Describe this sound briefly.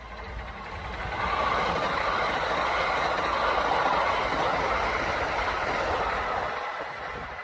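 Kintetsu electric train passing at speed.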